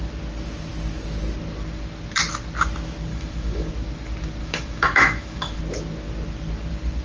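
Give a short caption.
Sparse, sharp little plastic clicks as small cosmetic tubes are handled and their caps pulled off.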